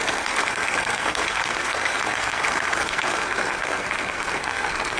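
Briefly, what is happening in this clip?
Audience applauding, with sharp single claps standing out above the dense clapping.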